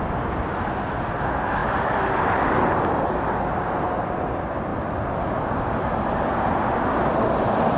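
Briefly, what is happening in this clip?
Motorway traffic of lorries and cars passing below, a steady rush of tyre and engine noise that swells and fades as each vehicle goes by.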